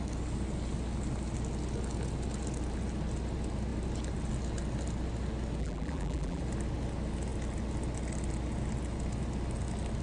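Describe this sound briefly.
Steady low idle rumble of a parked semi truck's diesel engine, heard inside the cab.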